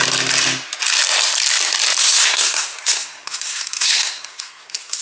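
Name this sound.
plastic film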